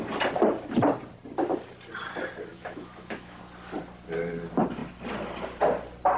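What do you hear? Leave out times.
Scattered knocks and clatter, as of parts being handled, over a steady low hum.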